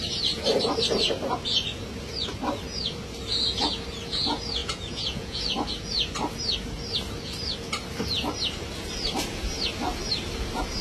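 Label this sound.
bird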